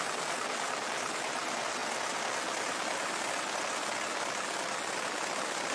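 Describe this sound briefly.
Fiber laser engraving a Glock 19 slide: a steady, dense crackle of rapid pulses as the beam ablates the metal.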